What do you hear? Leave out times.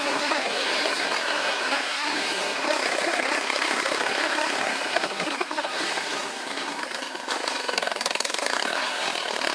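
Motorcycle engine running under way, with a steady rush of wind and road noise.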